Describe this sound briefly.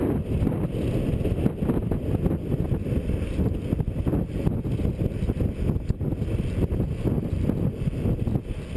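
Steady low rumble of wind buffeting a GoPro's microphone on a bicycle coasting fast downhill.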